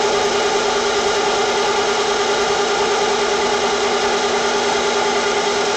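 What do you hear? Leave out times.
Benchtop mini lathe running steadily with a whine from its motor and gearing as it turns an ABS tone ring, cutting it down into a spacer.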